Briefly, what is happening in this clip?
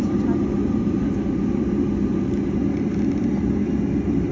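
Steady low drone and hum inside a jet airliner's cabin while the plane stands on the ground being de-iced.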